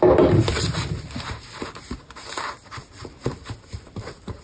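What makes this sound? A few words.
spatula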